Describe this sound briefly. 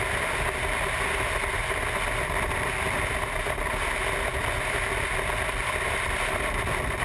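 Motorcycle engine running steadily at highway cruising speed, mixed with constant wind rush, heard from the rider's seat.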